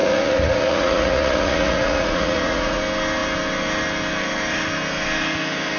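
Steady droning hum with a constant held tone, and one soft low thump about half a second in.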